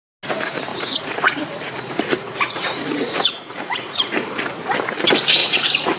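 Baby pig-tailed macaque giving repeated high-pitched squealing cries that rise and fall in pitch: a hungry infant begging to nurse. The cries begin abruptly after a brief silent gap.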